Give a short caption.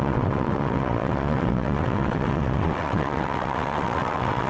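Car driving on an open road, heard from a camera mounted outside on its roof.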